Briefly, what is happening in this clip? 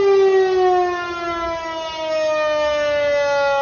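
Federal Signal 508 outdoor warning siren sounding the attack tone in a scheduled test.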